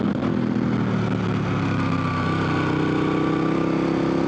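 KTM 1190 Adventure R's V-twin engine running under throttle through a corner, its pitch holding nearly steady and rising slightly near the end.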